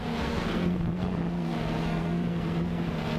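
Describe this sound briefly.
DJI Phantom 2 quadcopter's motors and propellers buzzing steadily in flight, heard from the camera mounted on it, with wind buffeting the microphone.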